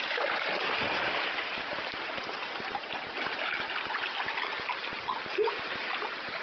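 Sea water splashing and gurgling among rocks, with scattered small knocks and a louder stretch of splashing about half a second in.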